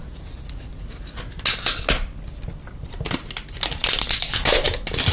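Protective plastic film being peeled off a new phone's glass: a few sharp crackles about two seconds in, then a dense run of crackling toward the end.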